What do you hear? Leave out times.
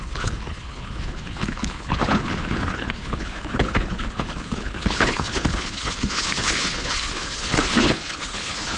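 Mountain bike on a rough trail: wind buffeting the microphone with a low rumble and a steady rushing hiss, over which come frequent knocks and rattles from the bike.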